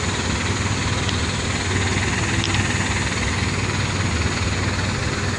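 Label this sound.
truck engine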